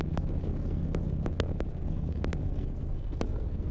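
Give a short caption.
Vehicle engine and road noise while cruising in traffic: a steady low drone, overlaid with frequent irregular sharp clicks.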